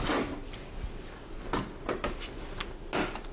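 Lego pieces being handled and fitted: a brief soft rustle near the start, then several light plastic clicks and taps over the last two seconds, the loudest a little over two and a half seconds in.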